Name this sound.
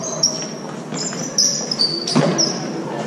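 basketball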